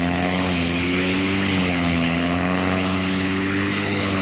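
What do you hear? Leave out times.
Petrol brush cutter's small engine running hard, its pitch dipping and rising under load as it cuts tall fodder grass.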